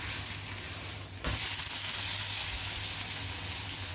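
Mooli paratha sizzling in ghee on a hot tawa. About one and a half seconds in, it is flipped over and the sizzling jumps suddenly louder, then slowly eases off.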